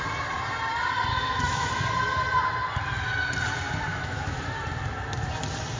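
Players and spectators shouting and calling across a sports hall, with a few sharp thumps of a volleyball being struck or bounced.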